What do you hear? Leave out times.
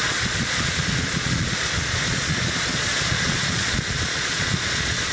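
Alamo Jumbo Shell Fountain, a 500 g ground fountain firework, spraying sparks with a steady rushing hiss and low rumble.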